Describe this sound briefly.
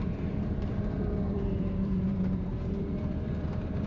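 Cabin of a large passenger vehicle moving slowly through floodwater: a steady drivetrain hum with several steady whining tones over a noisy wash.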